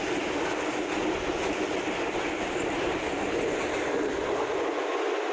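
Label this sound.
passenger train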